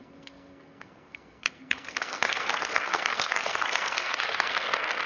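Audience applause: a few scattered claps about a second in, then the whole audience breaks into loud, sustained clapping about two seconds in. Before the applause a faint steady tone cuts off.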